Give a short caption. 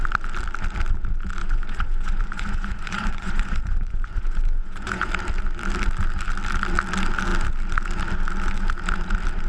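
Loud, steady rush of wind over a GoPro Hero 3 at super-G racing speed, with low buffeting on the microphone, mixed with the skis running over hard-packed snow.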